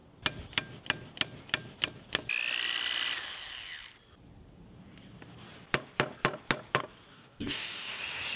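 Aerosol spray-paint can being shaken, its mixing ball rattling in two quick runs of about seven clicks each, with a hiss of about a second and a half between them. About seven and a half seconds in, a steady spray hiss starts as the paint is sprayed.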